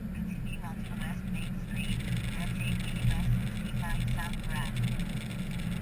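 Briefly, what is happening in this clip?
Car driving on a town road, heard from inside the cabin: steady low engine and tyre noise.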